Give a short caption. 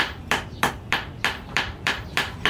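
Hand hammer striking a chisel blade on a steel anvil while it is forged hot, each blow a sharp metallic clang with a short ring.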